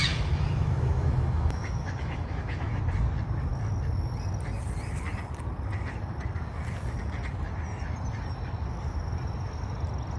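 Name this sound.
crow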